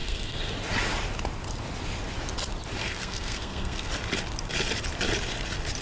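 Paper rustling and crinkling as food is unwrapped by hand, with scattered small crackles and clicks.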